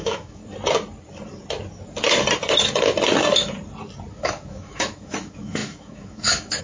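Gold-plated bangles clinking faintly as they are handled and taken out, in scattered light clicks, with a stretch of rustling from about two to three and a half seconds in.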